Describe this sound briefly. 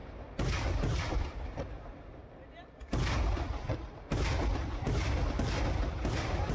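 Fireworks (vedikkettu) exploding: a rapid run of loud bangs, about a dozen, each trailing a rumbling echo.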